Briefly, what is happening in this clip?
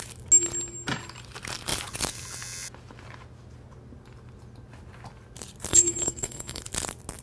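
Sweet wrappers crinkling and tearing in short irregular rustles, with a couple of sharper clicks.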